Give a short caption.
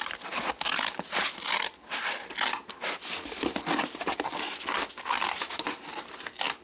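Brown kraft wrapping paper being handled and unfolded, with dense, irregular crinkling and crackling.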